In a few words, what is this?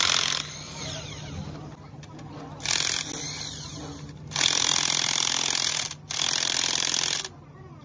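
impact wrench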